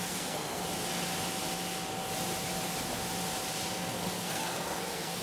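Steady machinery noise of an aluminum cookware production line, with conveyor and press machines running, and a thin steady whine and a low hum running through it.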